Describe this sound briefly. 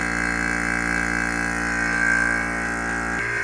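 Vacuum pump running steadily, a constant hum with many even overtones, as it draws the air out of an acrylic vacuum chamber.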